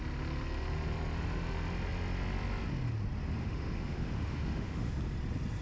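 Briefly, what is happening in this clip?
Suzuki GSX-R150 sport bike's single-cylinder engine running as the bike rides through city traffic, with the noise of surrounding traffic.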